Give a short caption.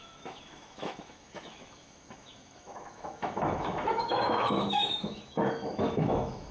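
Handling of a large aluminium cooking pot: several sharp knocks and clanks.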